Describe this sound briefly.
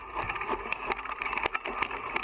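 Mountain bike riding fast down a rocky, loose-stone trail, heard from an action camera on the rider: tyres crunching over gravel with constant rattling and knocks from the bike, mixed with wind rumble on the microphone.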